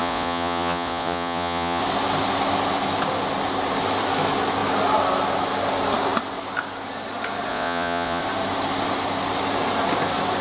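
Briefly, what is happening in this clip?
Semi-automatic flat-surface labeling machine running: a steady hum under a loud, even whirring noise, with a few sharp clicks and knocks as bottles are fed through.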